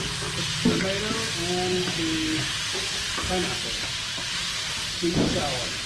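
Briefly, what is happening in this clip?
Tomato, pineapple and garlic sizzling in hot oil in a wok while a wooden spatula stirs them. A few knocks come first.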